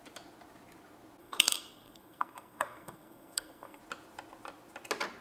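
Small clicks and taps of a Torx screwdriver working screws out of the metal fader panel of an Avid SC48 mixing console. Two louder clattering clicks come about a second in and near the end.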